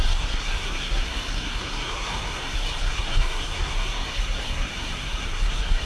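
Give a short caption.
Steady rushing of water at a lock and dam, with an uneven low rumble of wind on the microphone.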